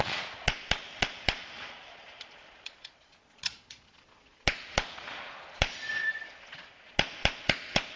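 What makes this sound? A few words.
pistol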